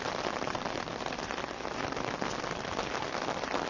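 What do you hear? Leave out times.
Steady rain pattering on an umbrella overhead and on the wet ground around it, with a few sharper single ticks.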